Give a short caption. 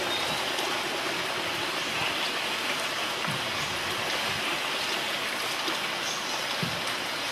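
River water trickling and gurgling steadily past a wooden canoe as it glides along, with scattered small ticks and drips.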